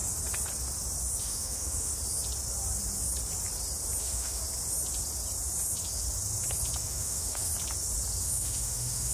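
A steady, high-pitched chorus of insects that pulses in a regular rhythm, over a low rumble.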